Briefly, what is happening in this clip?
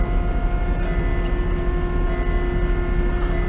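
Steady drone of the MS Chi-Cheemaun car ferry's engines and machinery: a low rumble with several steady humming tones on top.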